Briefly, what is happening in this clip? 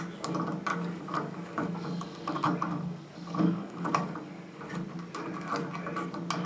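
Scattered faint clicks and small metal-on-plastic ticks as a screwdriver backs out the one screw on a shower valve cartridge's stem and the loosened part is worked off by hand.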